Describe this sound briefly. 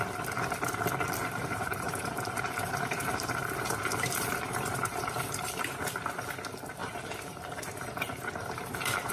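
Curry simmering in a stainless steel pot with a steady bubbling, and a metal spoon clinking against the pot as it is stirred.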